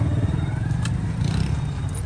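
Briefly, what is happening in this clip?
A steady low rumble, with a few sharp plastic clicks as the steering column's combination switch assembly is handled and worked loose.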